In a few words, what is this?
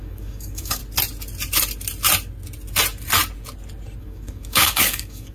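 plastic wrap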